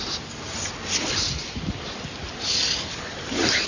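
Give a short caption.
Fly line being stripped in by hand through the rod guides on a slow retrieve.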